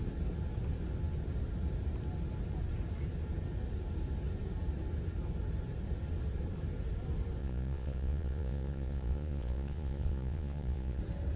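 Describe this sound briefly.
Airbus A380 cabin rumble as the airliner, lined up on the runway, powers up for takeoff. The deep engine and rolling noise grows louder in steps.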